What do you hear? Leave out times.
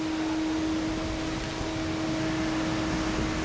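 Automatic car wash machine running: a steady motor hum over an even, constant rushing noise.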